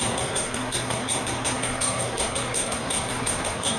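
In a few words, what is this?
watch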